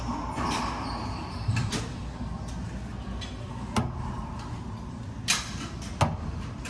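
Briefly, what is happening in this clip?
Doubles racquetball rally: the ball hitting racquets and court walls as sharp, irregular pops, about seven in all, over a steady low hum.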